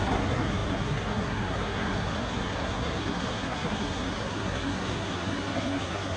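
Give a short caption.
Mercedes-Benz E63 AMG S Wagon's twin-turbo V8 idling steadily.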